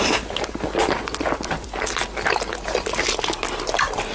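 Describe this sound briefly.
Close-miked eating of fried chicken: crunchy bites and chewing, a dense run of irregular crackles and clicks with no breaks.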